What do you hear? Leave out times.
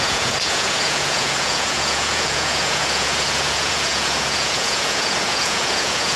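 Steady outdoor background noise like air and rustling grass.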